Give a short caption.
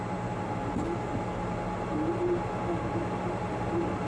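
Steady background room tone: an even low hum with a faint hiss and a thin steady tone, broken by faint, brief, indistinct blips.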